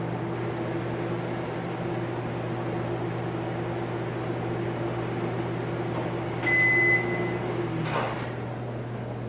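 Microwave oven running with a steady hum. A single high beep about six and a half seconds in marks the end of the heating cycle, the running sound stops a second later, and the door latch clicks open.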